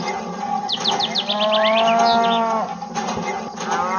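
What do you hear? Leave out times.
Livestock calling: two long drawn-out calls.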